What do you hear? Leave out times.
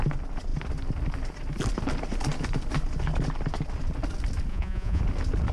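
Mountain bike rattling and clattering down a rough dirt and rock trail at speed, with frequent sharp knocks from the bumps over steady wind buffeting the helmet camera's microphone.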